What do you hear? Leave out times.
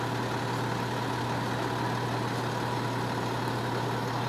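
Fire truck's diesel engine running steadily with a low, even hum while it drives the aerial ladder's hydraulics as the ladder moves.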